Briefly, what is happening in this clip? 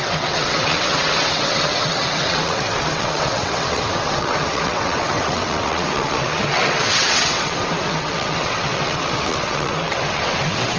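Boats moving at idle speed, a WaveRunner personal watercraft and outboard-powered boats: a steady low engine hum over churning water.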